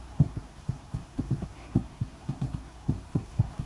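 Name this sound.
thumps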